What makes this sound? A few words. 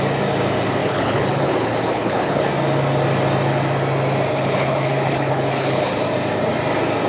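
engine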